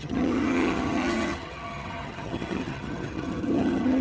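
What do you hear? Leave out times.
Off-road motorcycle engine revving up and down over and over as the rider works the throttle on a rough uphill dirt trail, with a few sharp knocks mixed in.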